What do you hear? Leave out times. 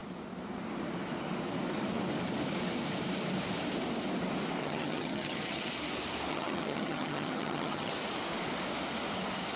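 WashTec EasyWash portal car wash at work on a car.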